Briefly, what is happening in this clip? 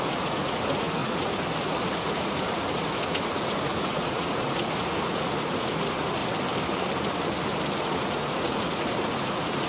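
Steady rain pattering on a car's roof and windshield, heard from inside the cabin, with now and then a sharper drop ticking.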